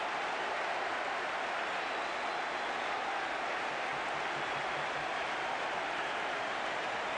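Large football stadium crowd cheering a home goal, a steady, unbroken wash of noise.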